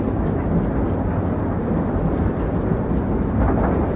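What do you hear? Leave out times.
A steady, low rumbling noise with no distinct events, unchanged across the change of picture.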